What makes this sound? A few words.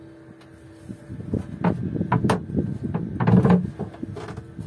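boat gear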